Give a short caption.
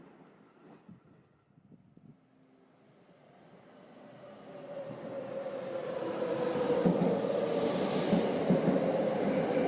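A limited express electric train passing at speed with rhythmic wheel clatter, which fades away.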